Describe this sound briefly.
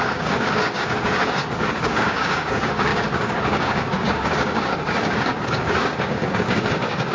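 Narrow-gauge Garratt steam locomotive and its train running along the line: a loud, steady rumble with a stream of clicks from the wheels over the rail joints.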